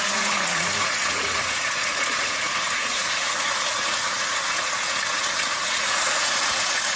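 Chicken breast fillets sizzling in hot olive oil in a frying pan: a steady frying hiss that starts as the first pieces go in and holds as more are added.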